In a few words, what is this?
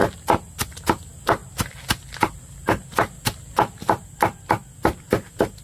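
chopping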